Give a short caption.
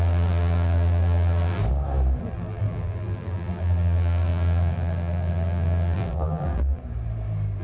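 Alfa Romeo GTV engine running just after start-up, loud and echoing through its exhaust, whose centre silencer has been removed.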